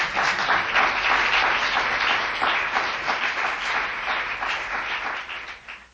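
Audience applauding, starting at once and dying away about five and a half seconds in.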